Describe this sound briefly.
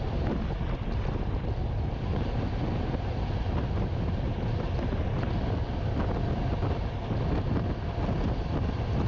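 Wind rushing over a microphone held out of the window of a moving passenger train, with the train's running noise underneath.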